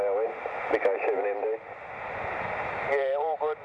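Single-sideband voice on the 2 m band coming through a Yaesu transceiver's speaker, thin and cut off in the treble, with receiver hiss in a gap of about a second between phrases.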